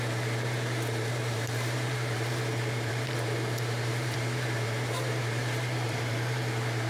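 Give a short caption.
A steady low hum with a few faint light clicks as a wire paperclip is pushed into the plastic connectors of a Ford EEC-IV diagnostic test plug.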